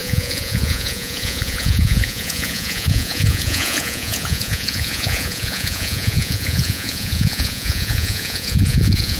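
Pool water lapping and sloshing as a floating body is drawn through it, with irregular low rumbling bursts, the loudest near the end.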